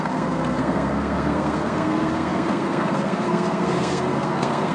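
Scania CN113ALB articulated bus's diesel engine and driveline, heard from inside the passenger cabin as the bus drives, a steady drone with a whine that rises slightly in pitch.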